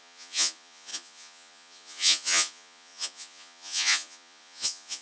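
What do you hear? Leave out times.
A hand scribe scratching layout lines into sheet metal in short, irregular strokes, with sharp clicks of metal tools and the sheet being handled. A faint steady hum runs underneath.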